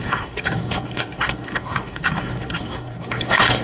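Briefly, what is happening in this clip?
Giant panda biting and chewing a bamboo shoot: a run of short, crisp crunches and cracks.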